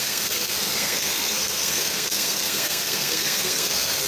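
Heavy rain falling steadily on roofs and a street, with scattered sharper drop ticks and one louder tick near the end.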